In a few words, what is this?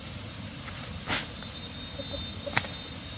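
knocks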